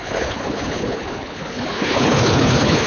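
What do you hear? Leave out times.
Small sea waves breaking on a sandy beach and washing up the shore, the hiss swelling and fading with each wave.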